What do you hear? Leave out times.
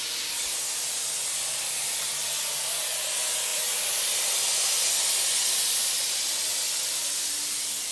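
Steady, loud rushing hiss with a faint low hum underneath.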